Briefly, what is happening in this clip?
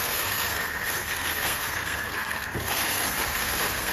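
Thin plastic food-prep gloves crinkling and rustling as hands press and flatten a sticky marshmallow-and-cracker mixture in a dish.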